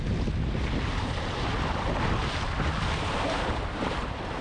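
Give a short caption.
Wind buffeting a camera microphone over the rush and splash of water along a Laser sailing dinghy's hull while under sail.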